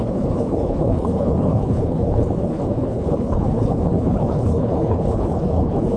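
Steady road and engine noise of a car driving at expressway speed, heard from inside the cabin as a low, even rumble.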